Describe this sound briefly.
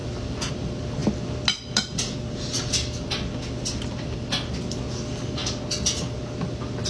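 A metal fork clinking and scraping on a plate while someone eats.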